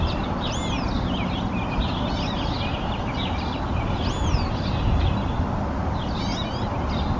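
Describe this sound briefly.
Goldfinch (jilguerito dominico) singing.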